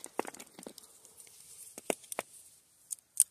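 Footsteps crunching on the rocks and gravel of a riverbank, busiest in the first second, then a few sharp clicks and knocks before it quietens near the end.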